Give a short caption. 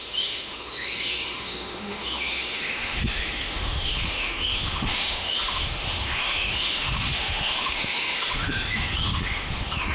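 Rural outdoor ambience: a steady high insect drone with birds chirping over and over.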